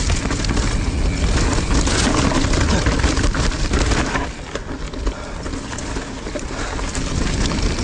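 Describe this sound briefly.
Mountain bike riding over a dirt trail.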